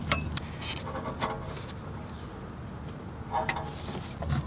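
A few light, sharp clicks and taps of a wrench and hand tools on a car's A/C hose fitting, spread over the few seconds, with a faint low hum underneath.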